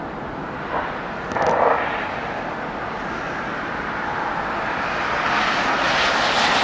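Jet aircraft passing overhead: a steady rush that swells and grows brighter over the last few seconds, with a brief louder rush about a second in.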